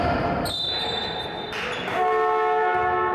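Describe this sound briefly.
Basketball game in a large hall.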